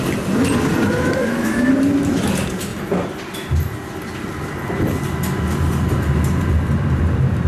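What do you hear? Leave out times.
Inside a moving Tatra T3 tram car: a loud, steady low rumble of the wheels and running gear on the rails.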